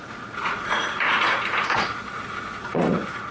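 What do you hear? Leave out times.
Kitchen knife chopping walnut kernels on a bamboo cutting board.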